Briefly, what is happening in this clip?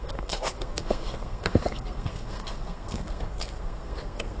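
Close-up mouth sounds of a person eating soft cream cake from a spoon: quiet chewing and wet smacks, with scattered short clicks.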